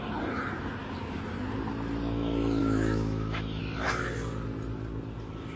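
A motor vehicle passing on the road, its engine hum swelling to a peak about halfway through and then fading, with a couple of short clicks just after the peak.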